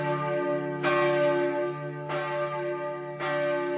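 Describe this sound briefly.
Church bells of the Pöllauberg pilgrimage church ringing in a full peal.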